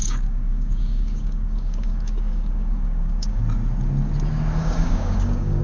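Steady low hum of a vehicle engine with street traffic; another vehicle passes about four to five seconds in, its engine note rising as it goes by. A few faint clicks are heard as well.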